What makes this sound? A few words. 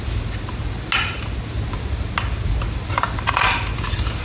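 plastic container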